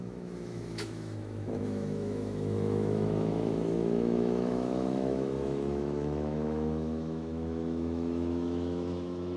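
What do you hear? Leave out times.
Two sport motorcycles riding past at steady throttle.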